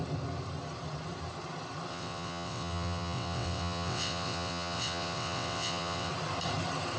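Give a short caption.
Steady background hiss and hum.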